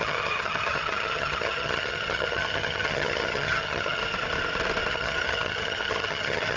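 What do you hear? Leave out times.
A radio-controlled car's motor running, heard from on board the car.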